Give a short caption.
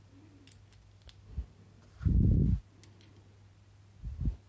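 Hands handling the metal planet-gear carrier and hammer assembly of a cordless impact wrench: faint small clicks of steel parts, with several dull low thumps of handling noise spread through.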